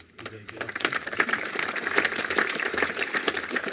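Audience applause in a conference hall, rising about half a second in and dying away near the end.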